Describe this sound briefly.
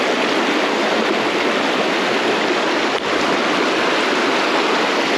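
Mountain stream rushing steadily over rocks, a constant water noise with a few faint clicks.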